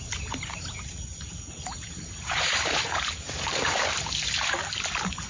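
Soft sloshing and rustling of shallow swamp water and wet grass in a few short bursts, with a few faint clicks.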